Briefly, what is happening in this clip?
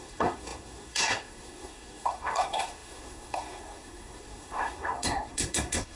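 Kitchen handling sounds: scattered clinks and knocks of dishes and utensils on the counter.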